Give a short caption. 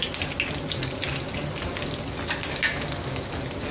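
Herb-breadcrumbed sardine fillets shallow-frying in a generous layer of oil in a frying pan: a steady sizzle with frequent sharp pops and crackles, the oil hot enough to fry.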